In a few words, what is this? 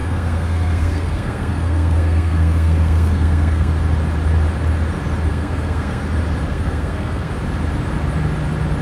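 engine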